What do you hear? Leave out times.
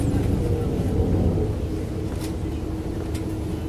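Tram running along a street, heard from on board: a steady low rumble from the wheels on the rails.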